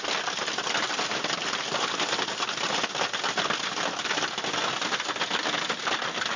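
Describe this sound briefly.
Hail and heavy rain pelting down, a steady, dense clatter of countless fine ticks that does not let up.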